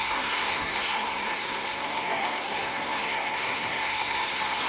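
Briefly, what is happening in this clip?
Handheld hair dryer running steadily, an even blowing rush with a faint hum in it, as it dries wet ink on rice paper.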